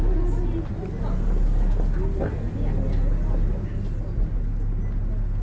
Montreal: 1000 de La Gauchetiere Terminus - 1000 de La Gauchetiere Terminus
equipment used: Ipod Nano with Belkin Interface
Waiting for the 55 bus in the indoor South Shore bus terminal, all lines delayed 20 minutes, 1000 De La Gauchetiere
Montreal, QC, Canada, 13 May